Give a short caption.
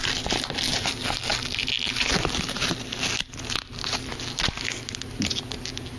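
Rustling, scraping handling noise as a handheld camera rubs against skin and clothing.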